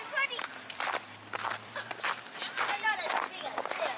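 Footsteps on snow-covered ground, roughly one step every half second.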